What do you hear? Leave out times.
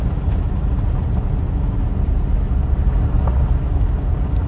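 Car interior noise while driving: a steady low rumble of the engine and tyres on a paved road, heard inside the cabin.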